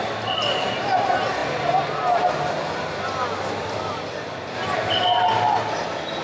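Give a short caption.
Wrestling-arena ambience: a steady babble of distant voices and shouts, with scattered short, high squeaks of wrestling shoes on the mat.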